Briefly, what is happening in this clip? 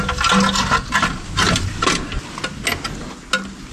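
Metal parts of a livestock water fountain's valve assembly clinking and knocking against each other and the steel housing as they are fitted by hand.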